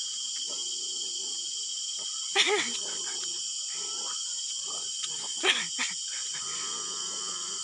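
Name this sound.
dog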